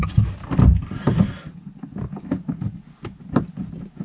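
Screwdriver working at the mounting screw of a car sun visor, with handling of the plastic visor against the headliner: a rustling scrape for the first second and a half, then a few scattered short clicks and knocks.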